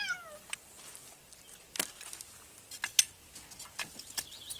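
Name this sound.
cat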